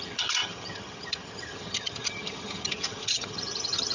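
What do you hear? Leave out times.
Socket ratchet clicking and metal tools clinking in irregular bursts as the power steering pump's 12 mm mounting bolts are worked loose.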